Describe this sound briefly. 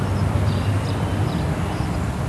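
Outdoor ambience.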